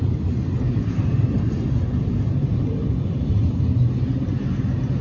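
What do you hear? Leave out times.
Double-stack container well cars of an intermodal freight train rolling past: a steady low rumble of steel wheels on rail, with a few brief faint squeals and clicks.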